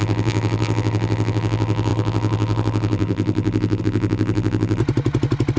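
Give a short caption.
Kawasaki KLR250 single-cylinder four-stroke engine idling steadily, its even firing holding at one speed.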